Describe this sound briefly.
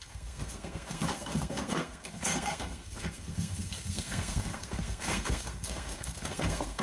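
Seven-week-old puppies playing rough together: short yips and whimpers over a busy clatter of claws skittering on the hard floor and bags being tugged and rustled.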